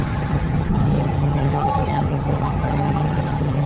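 Steady low outdoor rumble, with a brief voice about two seconds in.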